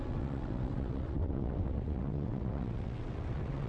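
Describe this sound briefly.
Motorboat running at speed: a steady engine hum under heavy wind buffeting on the microphone and water rushing past the hull.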